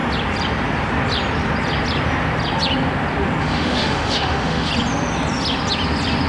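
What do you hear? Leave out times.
Outdoor ambience of small birds chirping over a steady background hiss.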